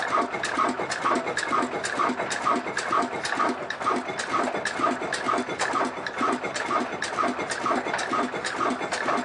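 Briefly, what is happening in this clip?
Old Ruston Hornsby stationary diesel engine running at a steady speed.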